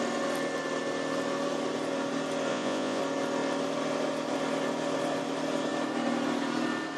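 Electric garden tractor's drive motor and drivetrain humming steadily as it drives over grass.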